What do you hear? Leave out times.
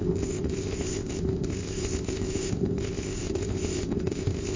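Baitcasting reel being cranked steadily against a hooked fish, its gears whirring and clicking, over the steady hum of a boat's outboard motor running at slow trolling speed.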